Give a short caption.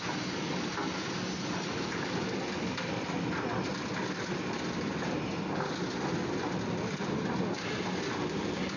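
Reversible concrete drum mixer running steadily while it discharges its load of concrete mix, a constant dense machine noise with no clear beat.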